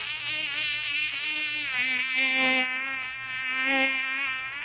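A continuous buzzing drone, rich in overtones, whose pitch wavers and shifts slightly without a break.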